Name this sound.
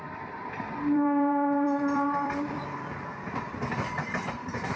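train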